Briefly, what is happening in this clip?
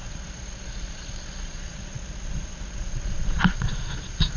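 A plastic-wrapped bigeye tuna being handled on a boat deck.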